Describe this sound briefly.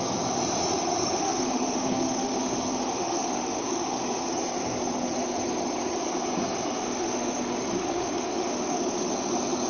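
Diesel engines of heavy earthmoving machinery, an excavator and a dump truck, running steadily with an even hum while the excavator loads soil.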